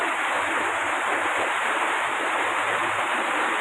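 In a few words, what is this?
rain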